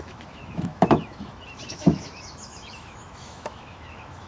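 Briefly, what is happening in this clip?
Outdoor ambience: birds chirping over a steady hiss.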